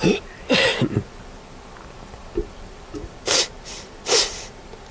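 A person sneezes: a sudden loud burst with a falling vocal tone about three quarters of a second in. Two shorter, breathy bursts through the nose follow a few seconds later.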